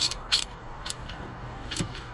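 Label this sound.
ratchet wrench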